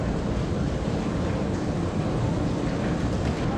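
Steady rushing background noise with a low rumble, without distinct events.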